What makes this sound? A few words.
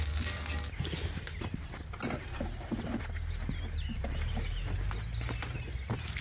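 fire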